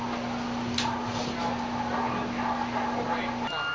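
A steady low electrical hum with one sharp click about a second in; the hum cuts off near the end, where a short high beep sounds.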